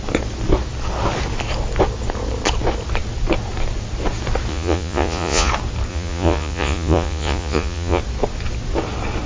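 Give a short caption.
Close-miked chewing of a crumbly cookie pie, with many short, sharp crunches and clicks at an uneven pace.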